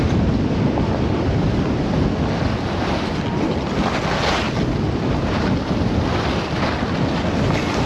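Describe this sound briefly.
Wind rushing over the microphone together with the hiss and scrape of skis sliding over groomed, tracked snow during a downhill run.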